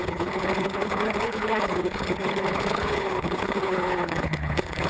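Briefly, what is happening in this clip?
MAC Minarelli 125cc two-stroke KZ shifter kart engine, heard from on board the kart at racing speed, its pitch repeatedly climbing as it revs out and falling back through the corners.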